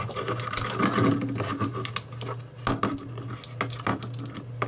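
Irregular small clicks and taps as a 9-volt battery's metal snap connector is pressed onto its terminals and handled against the plastic casing of a handheld ultrasonic dog repeller, over a low steady hum.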